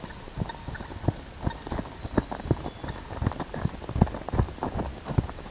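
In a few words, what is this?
footsteps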